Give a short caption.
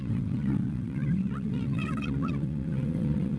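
Fast-forwarded car wash ambience.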